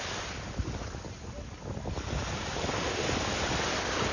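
Sea surf washing at the shoreline with wind buffeting the microphone, the rush growing louder in the second half.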